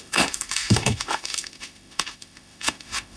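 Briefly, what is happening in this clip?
Crinkling and tearing noises with sharp snips as scissors cut at a small foam paint roller, coming in irregular short bursts with pauses between.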